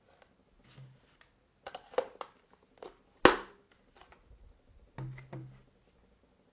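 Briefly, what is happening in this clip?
Handling clatter of a 12 V handheld car vacuum cleaner being emptied: plastic clicks and knocks as the clear dust bowl and pleated filter come off, with small plastic bits rattling out onto a wooden tabletop.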